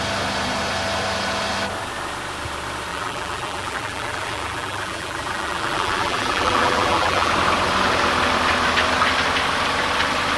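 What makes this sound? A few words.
truck engine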